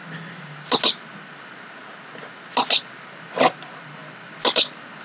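Computer mouse button clicks, about five in all, most of them in quick pairs like double-clicks.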